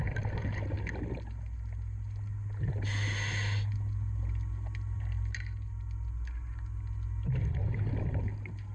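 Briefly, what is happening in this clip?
Diver breathing through an underwater regulator: a short hiss on each inhalation.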